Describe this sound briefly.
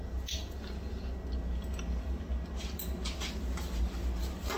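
Tortilla chips being chewed with guacamole, giving a few sharp crisp crunches, over a steady low hum.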